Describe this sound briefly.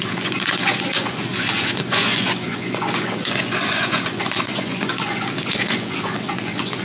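Paper scratch-off lottery ticket being handled and turned over on a table: scattered rustles and crinkles with a few sharp ticks.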